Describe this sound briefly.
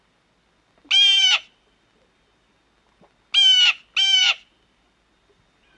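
Blue jays calling in short, harsh, repeated calls.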